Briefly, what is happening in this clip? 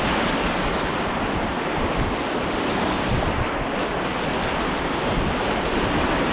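Whitewater river rapids rushing steadily, with wind buffeting the microphone.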